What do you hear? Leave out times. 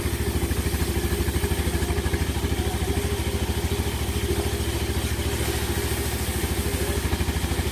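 Band sawmill running steadily while rain tree timber is fed through the blade.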